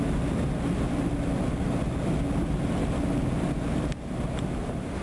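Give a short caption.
Tugboat's diesel engine running steadily as the boat passes close by, with wind buffeting the microphone.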